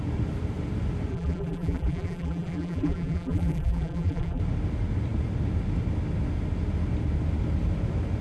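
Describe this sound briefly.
Car driving in the rain, heard from inside.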